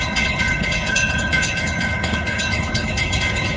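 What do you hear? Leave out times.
Union Pacific GE AC4400CW diesel locomotive blowing its horn for a grade crossing in the standard pattern.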